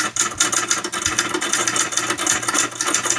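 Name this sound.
clatter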